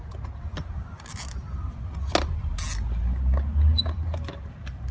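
A plastic cable tie being pulled tight through its ratchet to fasten a masthead amplifier to the antenna pole: two short zipping pulls, one about a second in and one near the three-second mark, with a sharp click between them and small clicks and taps.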